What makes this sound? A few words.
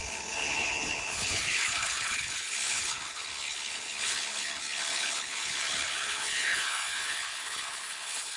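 circular saw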